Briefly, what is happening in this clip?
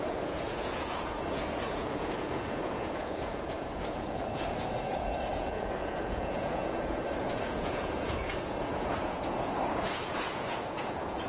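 Freight train of tank cars rolling past close by: a steady rumble of steel wheels on rail, with rapid clickety-clack as the wheels strike the track joints and crossing diamonds, and a faint thin wheel squeal at times.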